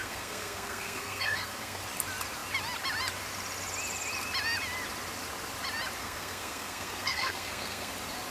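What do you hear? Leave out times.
Birds calling.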